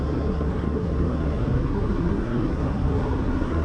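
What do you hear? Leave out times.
Yamaha R15 V3 motorcycle's single-cylinder engine running steadily at road speed, heard from the rider's seat with road and wind noise.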